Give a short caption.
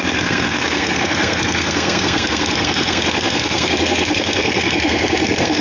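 Small engine running steadily with a fast, even beat, driving one of the pressure water pumps used to wash flood silt off the ghat.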